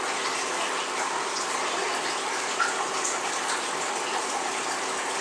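Steady, even background hiss, with one faint tick about two and a half seconds in.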